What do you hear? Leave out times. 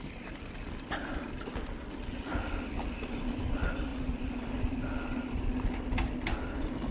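Mountain bike rolling fast over a dirt singletrack, with wind rumbling on the helmet-mounted microphone and a steady hum underneath.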